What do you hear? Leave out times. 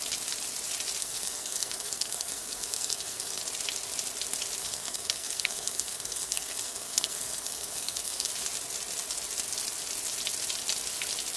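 Steady rain: an even hiss of falling rain dotted with many small, sharp drop ticks.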